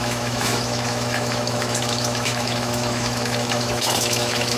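Thick-cut bacon sizzling and crackling in a frying pan, with scattered small pops and a louder burst of sizzle about four seconds in. A steady low hum runs underneath.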